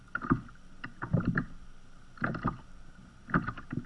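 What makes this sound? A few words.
water lapping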